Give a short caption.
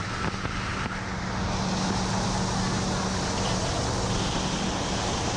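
Speedboat engine running steadily at speed, a constant low hum under heavy wind buffeting the microphone and the rush of water off the hull.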